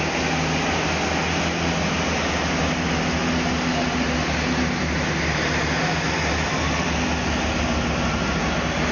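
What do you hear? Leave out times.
A diesel train running close by.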